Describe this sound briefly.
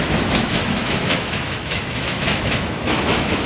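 Freight train's enclosed autorack cars rolling past close by: a steady, loud rumble of steel wheels on rail, with a continual run of wheel clicks over the rail joints.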